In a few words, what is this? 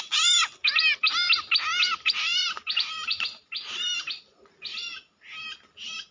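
bulbul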